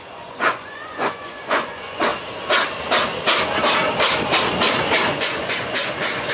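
Hunslet Austerity 0-6-0 saddle-tank steam locomotive pulling away with a train, its exhaust chuffs coming quicker as it gathers speed, with steam hissing from the cylinder drain cocks. From about three and a half seconds in, as it draws level, the beats run together into a louder, steady rush of steam and wheel noise.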